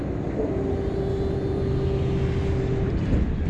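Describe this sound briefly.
Heng Long 1/16 M41A3 Bulldog RC tank running: a steady mechanical drone with held tones that step in pitch now and then.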